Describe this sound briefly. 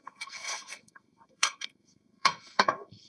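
Scraping and rustling as a watch is worked out of the foam insert of its metal tin. A few sharp clicks and knocks come as it is handled.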